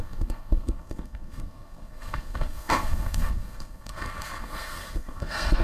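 Handling noise from a handheld microphone being carried about: irregular low thumps and knocks, with a sharp knock about three seconds in and rustling of cloth against the mic near the end.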